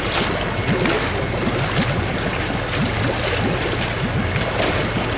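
Water splashing and dripping as a hand net and a plastic cup scoop rohu fry out of a shallow, crowded tank, with a steady stream of small plops and drips.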